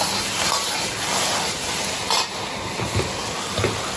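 Fried shrimp being stirred and tossed through thick sweet-and-sour sauce in a hot steel wok. The sauce sizzles steadily, and the metal ladle strikes the wok in a few sharp clinks, the loudest at the start and about two seconds in.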